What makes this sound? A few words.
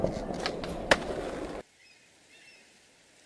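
skateboard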